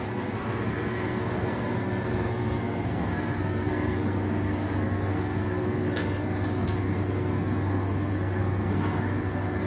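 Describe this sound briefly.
Machinery running steadily: a low, even drone with a faint, steady high whine over it, and a few light clicks.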